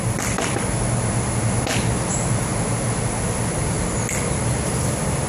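Five short, sharp clicks: three in quick succession near the start, one about two seconds in and one just after four seconds, over a steady low hum.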